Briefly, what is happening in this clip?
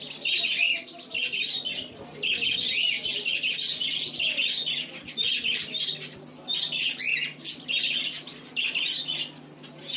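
Budgerigar calling.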